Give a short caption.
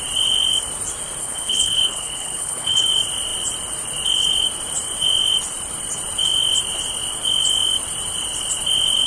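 A chorus of crickets at night: a chirping trill pulsing in an even rhythm over a steady high-pitched buzz of insects.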